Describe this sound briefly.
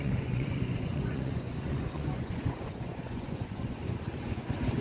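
Street traffic of cars and minivans moving slowly close by, a steady low engine rumble.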